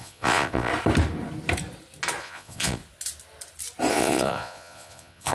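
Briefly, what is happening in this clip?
A person eating: a utensil knocking and scraping in a takeout bowl.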